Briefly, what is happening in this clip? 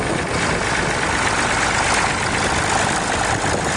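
Vintage tractor engine running steadily as it pulls a mounted plough, with strong wind buffeting the microphone.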